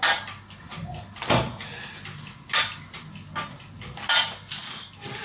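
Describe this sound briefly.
Metal spoon knocking against a pizza pan while spreading tomato sauce over the dough.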